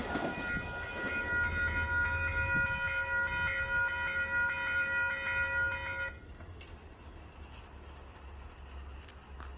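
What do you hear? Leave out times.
Metro-North passenger train's multi-tone air horn sounding several blasts as it comes up, its pitch dropping as it passes.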